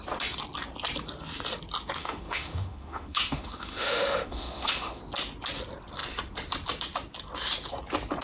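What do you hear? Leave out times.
Close-miked wet chewing and lip smacking, with fingers squishing rice and gravy into balls: a stream of sharp clicks and smacks.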